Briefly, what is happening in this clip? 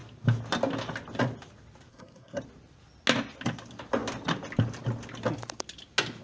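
Irregular knocks, clicks and scrapes of a hand tool against the plastic pulsator and metal hub inside a top-load washing machine drum as the pulsator is worked loose and lifted off.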